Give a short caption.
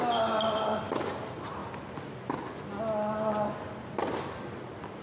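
Tennis rallies on a hard court.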